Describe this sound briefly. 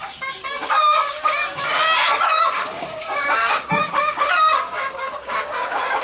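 A flock of Golden Misri and other desi chickens clucking, their short calls overlapping, with a rooster crowing at times.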